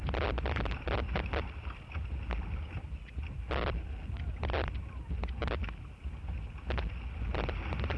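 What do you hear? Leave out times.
Open canoe running whitewater rapids: a steady deep rumble of rushing water and wind on the microphone, broken by frequent irregular splashes and knocks of water and paddle against the hull.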